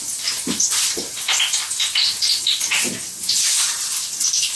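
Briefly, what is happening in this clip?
Zucchini rounds frying in hot oil in a pan, the oil sizzling and spitting in irregular crackles and pops.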